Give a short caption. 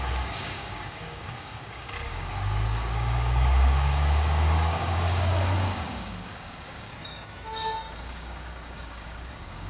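Diesel engine of a Freightliner FL112 rear-loader garbage truck running.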